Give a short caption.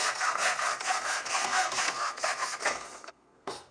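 Nobex-style hand mitre saw crosscutting a timber board, with a steady run of quick, even back-and-forth saw strokes.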